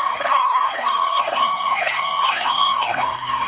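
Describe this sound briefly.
Fire apparatus sirens.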